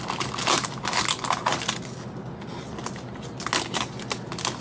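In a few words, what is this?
card pack wrapper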